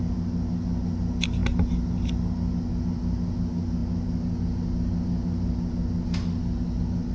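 Steady electric fan hum with a few light plastic clicks, two or three about one and a half seconds in and one more near the end.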